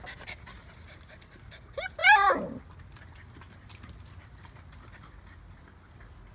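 An eight-week-old golden retriever puppy gives one high yip about two seconds in, a short note then a loud cry that rises and falls away. Faint scratchy clicks come in the first second or so.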